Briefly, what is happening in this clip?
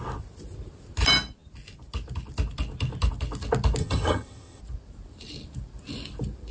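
Soft clicks and taps of a metal fork on a plate, with one sharp click.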